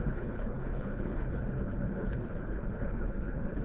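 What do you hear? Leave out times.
Cabin sound of a Bombardier CRJ700 landing, its General Electric CF34 jet engines running with a steady tone.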